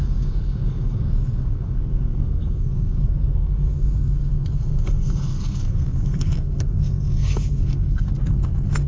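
Hyundai car driving along a road, heard from inside the cabin: a steady deep drone of engine and road noise. From about halfway through, a scatter of short, light clicks sounds over it.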